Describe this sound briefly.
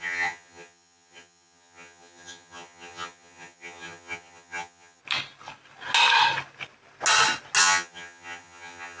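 Close-up eating sounds: chewing, with a metal spoon and fork clicking and scraping against a ceramic bowl of curry. Small scattered clicks throughout.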